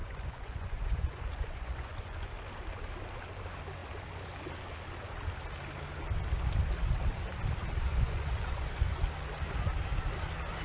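Shallow creek rippling over rocks, with wind rumbling on the microphone. It grows louder from about halfway through as a radio-controlled scale truck splashes through the water toward the microphone.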